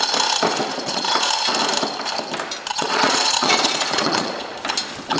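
Hand chain hoist being pulled hand over hand, its steel chain clinking and rattling without a break as it lowers a heavy cast-iron mill frame down over the roller shafts.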